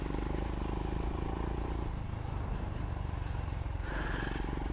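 Motorcycle engine running steadily at low speed on a dirt trail, with wind noise on the microphone. A brief high tone sounds about four seconds in.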